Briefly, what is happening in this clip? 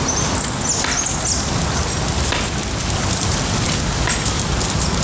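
Cutlery and dishes clinking at a family meal, many short clicks scattered over a steady crackly background hiss.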